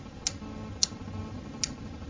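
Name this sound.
motorcycle wheel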